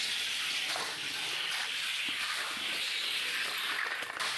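Die-cast toy cars rolling fast along a plastic race track, a steady rushing hiss.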